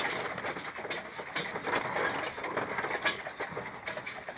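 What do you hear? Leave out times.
Two carriage horses, a Haflinger and an Appaloosa, clip-clopping at a walk, with the rattle and clatter of the horse-drawn carriage rolling along behind them: a stream of uneven knocks over a steady rolling noise.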